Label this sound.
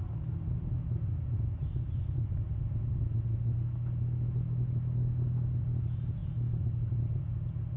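rumble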